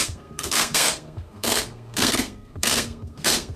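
Adhesive black vinyl band being peeled off the painted cardboard body tube of a model rocket, in about seven short ripping pulls.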